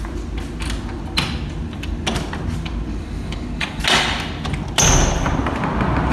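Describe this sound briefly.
A glass balcony door being opened: a few light clicks.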